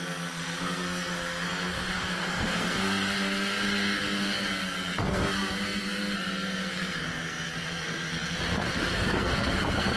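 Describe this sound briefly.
Electric motors and propellers of a multicopter, heard from its onboard camera: a steady pitched whine that sags and rises as the throttle changes.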